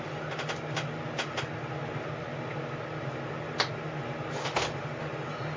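Light clicks and taps of paper pieces and tools being handled on a cutting mat: a few quick clicks about half a second in, one sharp click about three and a half seconds in and another a second later, over a steady low hum.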